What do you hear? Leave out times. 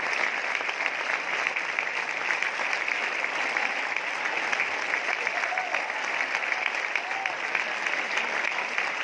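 A large theatre audience of about 2,500 applauding steadily in a long ovation, the dense clapping holding an even level.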